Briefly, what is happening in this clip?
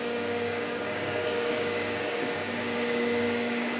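Steady hum of running industrial machinery, with several steady tones that fade in and out over a low, evenly pulsing throb.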